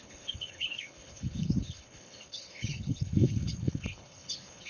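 Birds chirping now and then over a steady high insect drone, with two gusts of low wind rumble buffeting the microphone, about one and a half seconds in and from about three to four seconds in.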